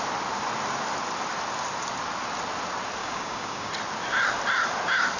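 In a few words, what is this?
crow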